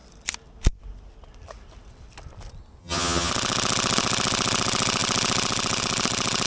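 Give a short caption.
Tokyo Marui MP5SD NGRS airsoft electric gun firing on full auto from a wound high-capacity magazine.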